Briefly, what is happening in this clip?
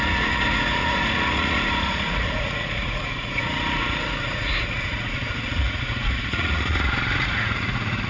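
Off-road motorcycle engine running at low revs while the bike rolls over loose rock.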